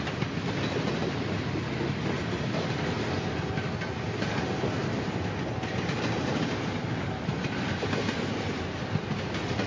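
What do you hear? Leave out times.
Double-stack intermodal freight train rolling past on well cars: a steady rumble of steel wheels with clickety-clack over rail joints.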